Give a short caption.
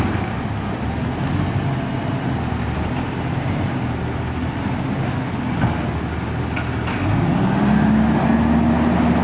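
Automated side-loader garbage truck running.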